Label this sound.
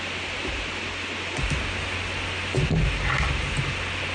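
hula hoop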